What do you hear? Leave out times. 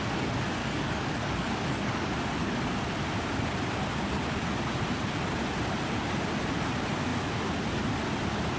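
Grand Falls of the Little Colorado River, water pouring over a wide series of stepped rock ledges: a steady, loud rush of falling water that does not change.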